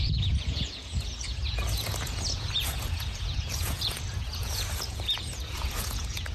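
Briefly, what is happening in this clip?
Outdoor garden ambience: small birds chirping in quick short calls, with a low rumble underneath.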